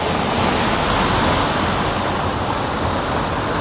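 Steady street traffic noise, cars running on the road with no single event standing out.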